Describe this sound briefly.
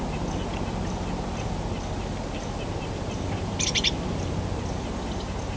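Acorn woodpecker calling: faint scattered short notes.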